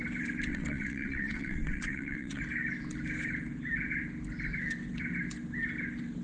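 Birds chirping rapidly and without a break, short repeated calls in a narrow high band, over a steady low hum.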